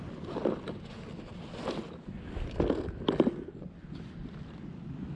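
Plastic tackle box being handled and opened: a handful of clacks and clicks, the sharpest two close together a little before three and a half seconds in, over steady wind noise on the microphone.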